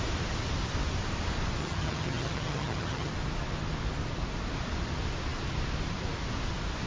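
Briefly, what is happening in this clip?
Pacific Ocean surf breaking along the shore, heard as a steady, even rush with no single wave crash standing out.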